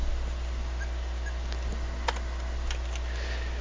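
A few faint, sparse clicks at the computer over a steady low electrical hum.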